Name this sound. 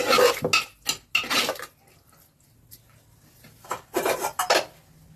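spoon and pot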